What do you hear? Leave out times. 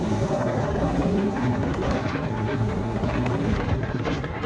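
Motorcycle engine running under way, its pitch climbing again and again as it accelerates through the gears.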